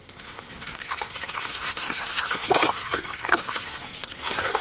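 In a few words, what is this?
water splashing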